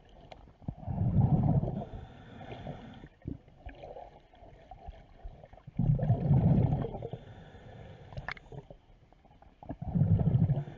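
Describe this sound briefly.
A diver's exhaled breath bubbling out of an underwater breathing regulator, heard from underwater.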